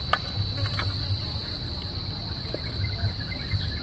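Insects chirring outdoors, one steady high-pitched buzz, with a few faint clicks.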